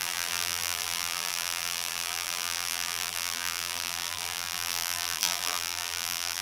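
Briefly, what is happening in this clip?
Amaranth greens sizzling and steaming in a hot pan, a steady hiss that slowly eases as the greens wilt.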